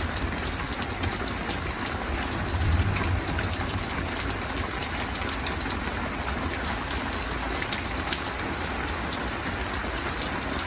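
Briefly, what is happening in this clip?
Steady rain falling on surfaces during a thunderstorm.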